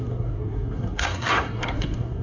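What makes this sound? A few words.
plastic sheet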